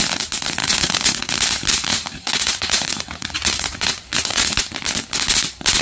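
Diamond Fireworks mini fountain burning, spraying sparks with a steady hiss and a dense, irregular crackle.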